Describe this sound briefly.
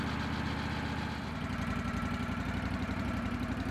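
Wood-Mizer LX150 band sawmill running steadily as its band blade cuts through a cherry log, with a hiss over the engine.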